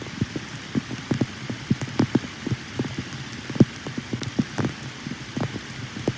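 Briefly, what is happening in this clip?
Rain falling, heard as a steady hiss with many irregular sharp raindrop taps close to the microphone.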